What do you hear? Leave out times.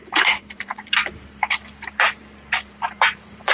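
Kittens scrabbling and pouncing in a cardboard box: a string of short, irregular scratches and taps of claws and paws on cardboard.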